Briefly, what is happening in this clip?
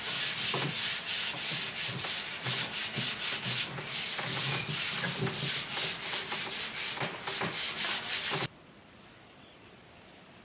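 Sanding of wooden planks.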